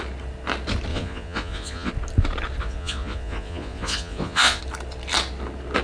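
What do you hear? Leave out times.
Close-miked chewing and crunching of tortilla chips and a burrito, with a steady run of small crunches and a few sharper, louder ones.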